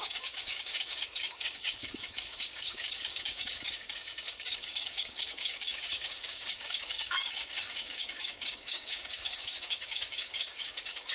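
Little egret chicks calling from the nest: a rapid run of high-pitched ticking calls, with one louder call about seven seconds in.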